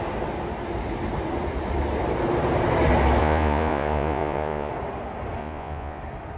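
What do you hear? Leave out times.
A GWR Castle-class HST, with Class 43 diesel power cars and Mk3 coaches, passing through the station at speed: a loud rumble of engine and wheels on the rails.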